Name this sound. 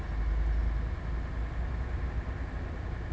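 crane engine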